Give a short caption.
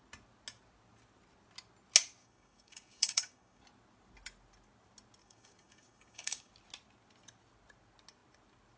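Plastic and die-cast metal parts of a 1:24 scale Maisto Ferrari Enzo model clicking and tapping as they are handled and fitted together. The clicks are sharp and scattered, some single and some in quick clusters, with quiet in between.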